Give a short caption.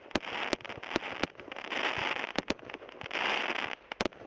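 A 36-shot, 20 mm firework cake (Luna Park SU-5) firing shot after shot.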